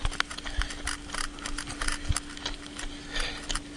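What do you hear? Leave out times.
Running footsteps on wet pavement, an irregular patter of slaps and knocks mixed with rubbing and bumping from a handheld camera jolted by the stride, over a steady hum.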